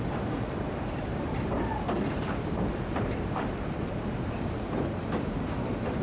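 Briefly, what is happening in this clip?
Train carriage running over a steel trestle viaduct: a steady rumble of wheels on rails, broken by irregular clicks and clanks, heard through an open carriage window.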